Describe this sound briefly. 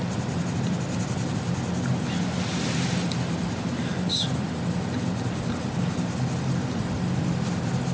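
A coloured pencil scratching on paper as it shades in a drawing, a soft steady rasp with three brief sharper strokes. A steady low hum runs underneath.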